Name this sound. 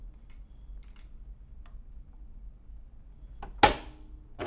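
serger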